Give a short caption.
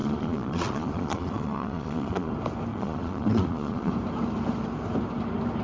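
Steady street traffic noise: a constant low hum under an even wash of sound, with a few faint clicks.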